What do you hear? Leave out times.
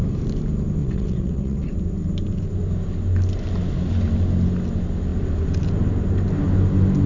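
Two cats chewing fried fish close up, with a few sharp crunches of bone and crust, over a continuous low rumble.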